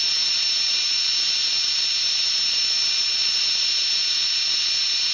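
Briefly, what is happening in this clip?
Milling machine end mill cutting steadily as it faces a cast eccentric strap: an unchanging high-pitched whine over a hiss.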